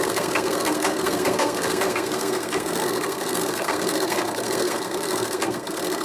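RANEW three-thread overlock machine running steadily, sewing an overlocked seam along the edge of a cotton fabric strip while its knife trims the edge: a continuous mechanical hum with regular clicks.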